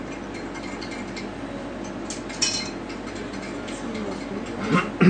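Soft scraping and light taps of a palette knife laying thick oil paint onto canvas, with a brief click about two and a half seconds in. Near the end comes a short two-part murmured voice, like an "uh-huh", which is the loudest sound.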